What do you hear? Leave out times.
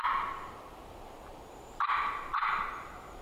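A hunter's hen turkey call giving loud series of short yelping notes, with two longer, rapid runs of calling, sent out to draw in gobblers.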